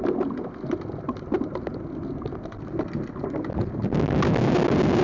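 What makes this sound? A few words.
diver breathing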